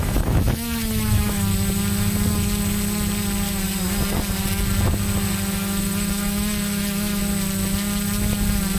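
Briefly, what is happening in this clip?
Quadcopter's electric motors and propellers buzzing in a steady hover, heard from the camera on board, with wind rushing on the microphone.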